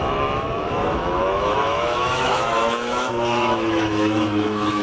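A vehicle engine revving: its pitch drops over the first couple of seconds, climbs again around the middle, then holds fairly steady.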